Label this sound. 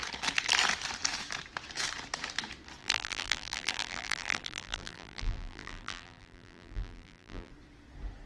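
plastic wrapper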